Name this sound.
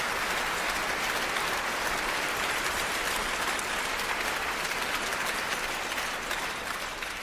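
audience applause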